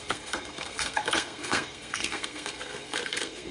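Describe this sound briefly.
Clear plastic packaging being handled and opened, with small hardware parts set down on a table.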